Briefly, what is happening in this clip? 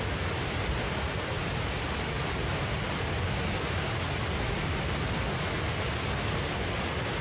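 Cheonjiyeon Waterfall pouring into its plunge pool: a steady, unbroken rush of falling water that does not change.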